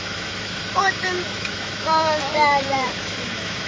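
Car engine idling, a steady low hum inside the cabin, with a quiet voice speaking briefly about a second in and again between two and three seconds.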